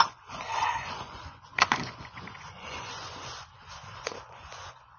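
Phone handling noise close to the microphone: soft rustling with three sharp clicks.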